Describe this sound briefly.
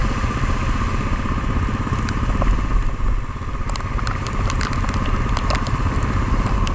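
Motorcycle running as it climbs a hill road, with low wind rumble on the microphone throughout.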